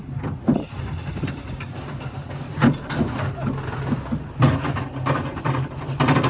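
Roller coaster train rolling along its track: a steady low rumble with irregular knocks and clatter from the wheels, louder in the second half.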